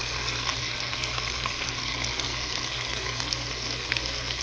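Beef short ribs sizzling steadily in a pot of their own fat and juices.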